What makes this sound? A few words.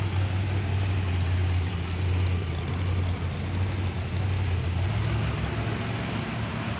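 engine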